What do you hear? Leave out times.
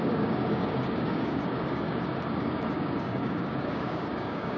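A 2010 Mazda 3's 2.0-litre four-cylinder, breathing through a Simota carbon-fibre short ram intake, heard from inside the cabin.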